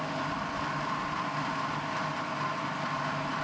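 Food processor motor running steadily, puréeing cooked chicken livers and olive oil into pâté.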